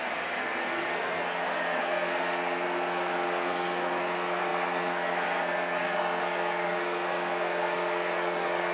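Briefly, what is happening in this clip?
Cabin noise of a single-engine light aircraft in level cruise: a steady drone of the piston engine and propeller over rushing airflow.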